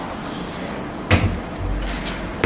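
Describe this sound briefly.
Metal serving spoon scraping and knocking against a non-stick pot and a ceramic bowl as cooked rice is dished out.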